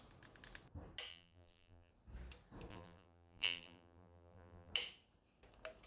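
Small steel engine parts clinking and clicking as the timing-chain auto tensioner and its bolts are taken off the front of a Honda K24 engine. Three sharp metallic clinks with a brief ring, about a second in, at about three and a half seconds and at five seconds, with lighter clicks between.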